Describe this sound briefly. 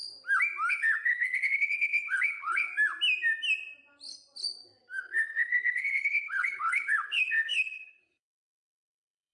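White-rumped shama singing.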